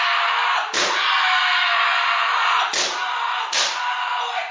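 Three sharp bangs, like slams, over a loud, dense noisy din: the first about a second in, then two close together at about three and three-and-three-quarter seconds.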